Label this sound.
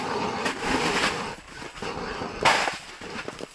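shovel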